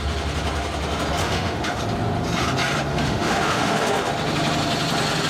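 Wood lathe running, spinning a laminated hardwood blank, with a rough rubbing hiss that swells and fades in the middle as a hand rests on the turning wood.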